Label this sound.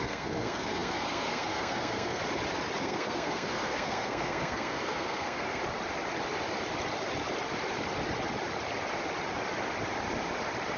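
stream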